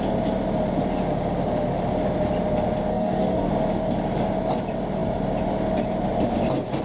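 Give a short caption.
Kioti compact tractor's diesel engine running steadily under load while mowing: a constant drone with a steady high whine over it and a few faint clicks and knocks.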